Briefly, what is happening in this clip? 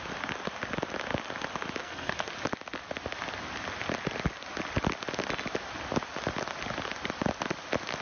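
Heavy rain pelting a flooded street and the standing water around a drain: a dense, steady patter of drops.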